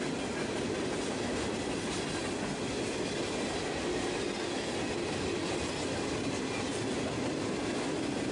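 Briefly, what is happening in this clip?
Freight cars of a CN freight train rolling past: a steady rumble of steel wheels on the rails with a continuous clatter of wheels over the track.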